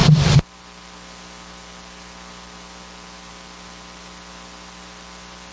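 Loud rumbling hiss that cuts off abruptly about half a second in, leaving a faint, steady electrical mains hum with a row of evenly spaced overtones.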